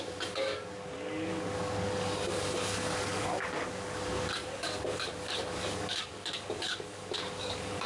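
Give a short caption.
Metal spatula scraping and clanking against a wok during stir-frying over a gas burner, with food sizzling in hot oil.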